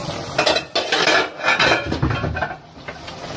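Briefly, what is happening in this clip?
Irregular clatter and knocks of aluminium pots and a plastic sieve being handled while washed stockfish is strained and tipped into the pot.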